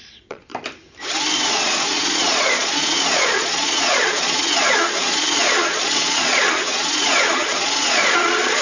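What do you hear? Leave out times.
Cordless drill boring pocket holes through a pocket-hole jig into a board: two long drilling runs.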